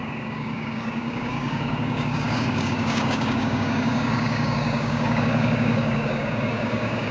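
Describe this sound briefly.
Square-body Chevrolet K5 Blazer's engine running at low speed under load as it tows a boat trailer along a muddy track, growing louder as it approaches and passes.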